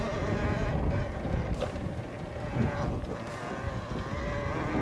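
Talaria Sting electric dirt bike riding along a dirt trail: a steady electric motor whine over rumbling tyre and wind noise, with a couple of sharp knocks from the bike going over bumps.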